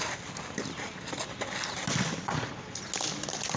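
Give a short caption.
Sharp slaps of a volleyball being struck during a rally.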